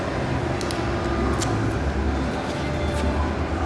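Steady low background rumble, with a few short clicks and crackles as hands work metallic tape and fiberglass duct insulation wrapped around a duct, two close together about a second in and one more shortly after.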